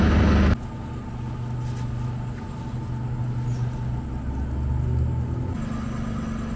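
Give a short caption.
Diesel train engine running with a loud, steady low rumble.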